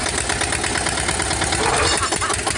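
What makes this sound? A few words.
tractor engine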